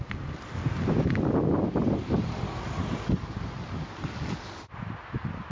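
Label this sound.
wind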